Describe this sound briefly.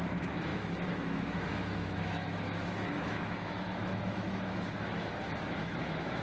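Engines of a field of dirt-track race trucks running hard around the oval, a loud, continuous drone whose pitch shifts as the trucks pass.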